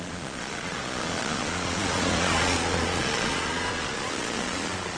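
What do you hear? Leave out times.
A 2015 Yamaha YZF-R1M's crossplane inline-four idling steadily through an Akrapovic Evolution Line titanium full exhaust, a low even hum.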